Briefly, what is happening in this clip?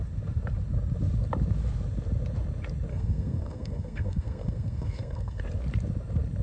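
Low wind rumble on the microphone, with scattered small clicks and scrapes of a wooden spatula stirring meat in liquid in a steel wok.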